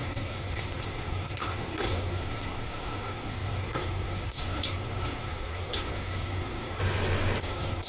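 Battered eggplant slices frying in hot oil in a steel karahi, with a soft sizzle and scattered sharp crackles and clicks as a slotted metal spatula turns them against the pan. A steady low hum runs underneath; the sharpest clicks come about two seconds in and near the end.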